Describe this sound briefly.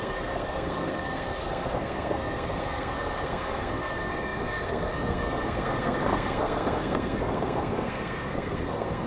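Airbus A300 freighter's jet engines running at low, taxiing power.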